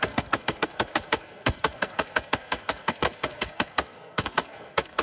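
Rifle firing a rapid string of shots, about six a second, with a brief pause about one and a half seconds in.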